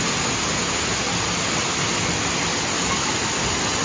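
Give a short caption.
Waterfall pouring off a rock ledge and splashing into its plunge pool: a steady, even rush of water, running strong.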